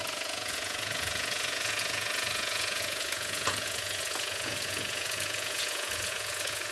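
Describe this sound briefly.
Homemade water pump driven by a reused washing-machine motor, running with a steady hum and rattle.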